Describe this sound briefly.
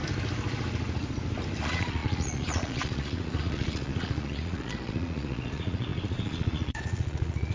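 Water sloshing and dripping as a cast net is gathered and hauled up out of a pond, with scattered bird calls. A steady low rumble runs underneath.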